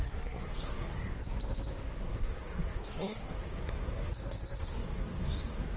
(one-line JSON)
{"title": "Foxley Woods, Foxley, Dereham, UK - Birds in Foxley Woods by Ali Houiellebecq", "date": "2020-06-17 12:00:00", "description": "Walking through some dry grass to listen to birds in the trees during a warm, sunny day in June during the Covid-19 Lockdown in Norfolk in the UK. Recording made by sound artist Ali Houiellebecq.", "latitude": "52.76", "longitude": "1.04", "altitude": "55", "timezone": "Europe/London"}